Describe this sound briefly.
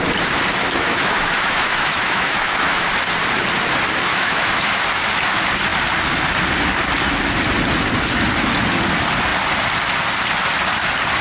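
Steady rain falling on broad tree leaves, with low rolls of thunder swelling up a few times.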